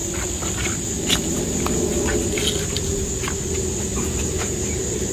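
Steady high chirping of crickets, with a few faint scattered clicks and knocks over it.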